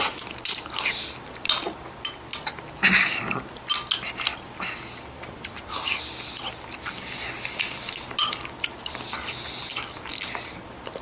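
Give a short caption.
Close-up, wet chewing of soft canned beef ravioli in sauce, eaten off a fork: open-mouthed munching with many short, sharp lip smacks at an irregular pace.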